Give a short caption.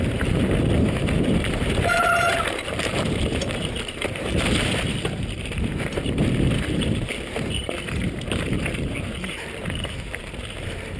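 Mountain bike rumbling and rattling over a dirt singletrack descent, a dense, uneven low noise throughout.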